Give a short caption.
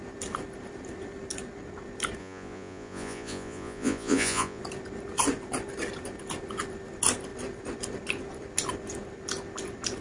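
Crisp potato chips crunched and chewed close to the microphone, in irregular sharp crackles, over a faint steady hum.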